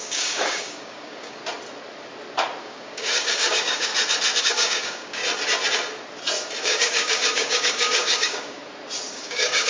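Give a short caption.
Brass testing sieve being brushed out over a stainless steel bowl to clear retained aggregate.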